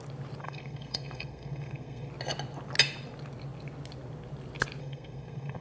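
A person quietly chewing a bite of crisp pan-fried tuna cake, with small mouth clicks and one sharper click about three seconds in.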